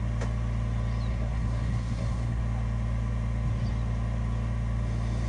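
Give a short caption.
Steady low electrical hum from a Märklin 3034 E41 model locomotive's motor under DC power as the voltage is slowly raised, the locomotive not yet moving off and its gearing unoiled. Faint brief high squeaks come now and then.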